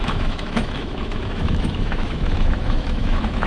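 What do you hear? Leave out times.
Riding noise from an electric mountain bike on a dirt trail: a steady rumble of wind and tyres on the microphone, with scattered sharp knocks and rattles.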